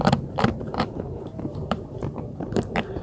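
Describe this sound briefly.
Stiff cardboard lid being pressed and worked into a tight fit on a metal loaf tin: faint, irregular scrapes and clicks of card against the tin's edges.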